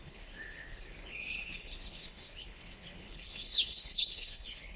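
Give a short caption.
Birds chirping and singing: scattered high calls throughout.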